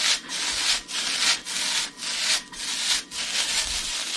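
Fried rice sizzling in a hot nonstick pan while long wooden chopsticks stir and scrape through it, about two strokes a second, with a knock near the end.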